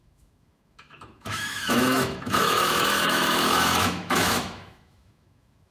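Power drill winding up about one and a half seconds in, then running loudly for about three seconds with two brief breaks, as when driving a screw, and stopping.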